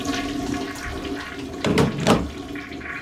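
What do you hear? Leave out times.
Toilet flushing.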